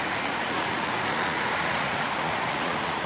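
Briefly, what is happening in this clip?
Jet engine noise of a Boeing 787-8 Dreamliner's GEnx turbofans on landing approach.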